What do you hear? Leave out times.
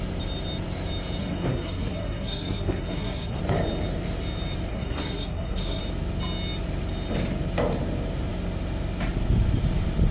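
Heavy excavator's diesel engine running steadily, swelling louder several times as it works under load.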